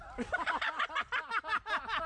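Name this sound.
golf club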